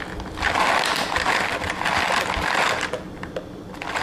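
Mixed dried fruit and nuts poured from a plastic tub into a bowl: a dense rattle of many small pieces sliding against the plastic and dropping, starting about half a second in and easing off after about three seconds.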